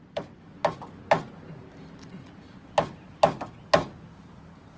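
A series of sharp knocks and taps, about seven, unevenly spaced with short gaps, from gloved hands handling parts in a pickup's engine bay.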